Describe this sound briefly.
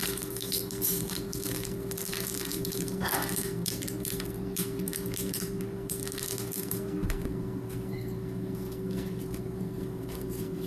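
Foil Pokémon booster pack crinkling and tearing open.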